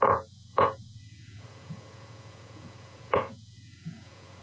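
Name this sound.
knock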